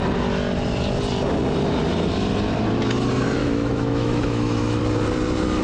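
Car engines running, with steady engine tones over a dense low rumble and a pitch that rises slowly through the middle.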